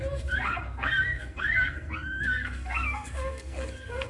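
Several newborn puppies crying with high, arching squeals that rise and fall in pitch, overlapping several a second, as the hungry litter jostles to suckle from their mother.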